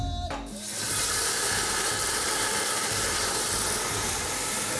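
Coconut milk hitting hot oil and spices in a metal cooking pot, starting suddenly about a second in and sizzling with a steady hiss while it is stirred.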